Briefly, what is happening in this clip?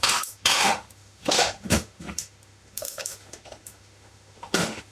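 Mustard and fenugreek seeds popping in hot oil in a stainless-steel pot.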